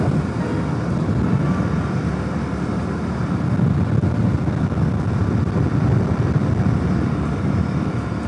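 Motorcycle running steadily at highway cruising speed, its engine drone mixed with a steady rush of wind.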